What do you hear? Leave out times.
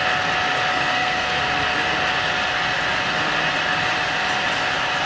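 An 8-axis CNC drilling machine running steadily in automatic mode, its spindle drilling holes around a pitch circle in a cast housing, with a steady whine over the machine noise.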